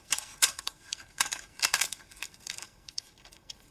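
Card stock rustling and crackling in short bursts as a thin metal cutting die is lifted off a freshly die-cut sheet, with small clicks from the paper and the die.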